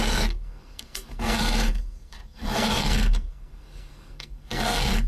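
Round chainsaw file rasping across the cutter teeth of a Stihl saw chain in four strokes of about half a second each, with a sharp click between the first two. The worn cutters are being filed back into shape.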